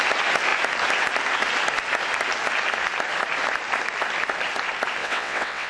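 Audience applauding, many hands clapping together, tapering off near the end.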